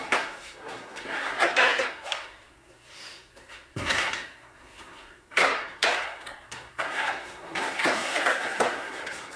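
Skateboard wheels rolling on a concrete floor, with sharp wooden clacks and slaps of the board as it is popped and lands during variel kickflip attempts. The loudest knock comes about four seconds in, followed by a few more between five and a half and seven seconds.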